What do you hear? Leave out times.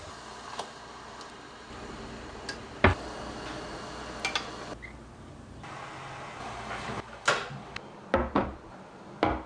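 Kitchen clatter: a ladle, pot and plates knock and clink a few times over a steady low background noise.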